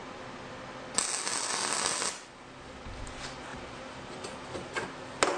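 MIG welder running a short weld on the steel jig parts, an arc about a second long starting a second in; a few sharp clicks near the end.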